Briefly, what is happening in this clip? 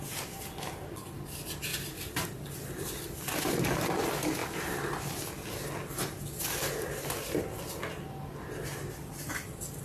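Hands crushing and crumbling coloured reformed gym chalk blocks filled with black paste.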